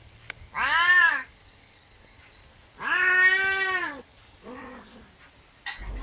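Yellow Angora cat meowing: four calls, each rising and falling in pitch, a short loud one about a second in, a longer drawn-out one a couple of seconds later, then two fainter, shorter ones near the end. The owner takes the meowing for the cat calling for a mate.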